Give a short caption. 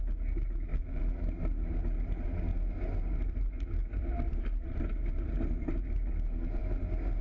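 Polaris RZR side-by-side's engine running steadily as it drives over a rough, rocky trail, with frequent small knocks and rattles.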